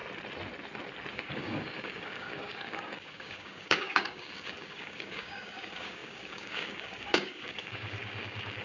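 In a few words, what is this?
sizzling wok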